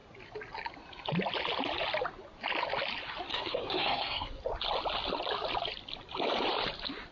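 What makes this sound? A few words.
fish splashing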